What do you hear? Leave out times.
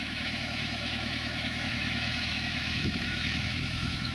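New Holland 6010 tractor's diesel engine running steadily while it ploughs and turns, getting gradually louder as the tractor comes closer.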